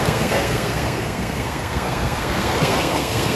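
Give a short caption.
Steady wash of sea surf against shoreline rocks, rising and falling slightly, with wind on the microphone.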